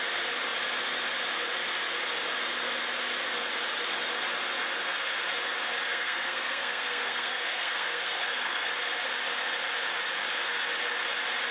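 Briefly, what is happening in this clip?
SuperFlow SF-1020 flowbench's motors running steadily, pulling air through a cylinder head's exhaust port under test: an even, loud rush of air, with a faint low hum that comes and goes.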